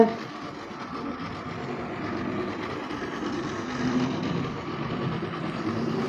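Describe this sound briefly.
A model train running fast along the track.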